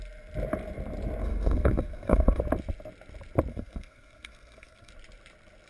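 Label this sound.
underwater water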